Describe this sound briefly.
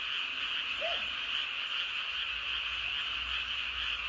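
Frog chorus at night: a dense, unbroken high-pitched chorus of many frogs.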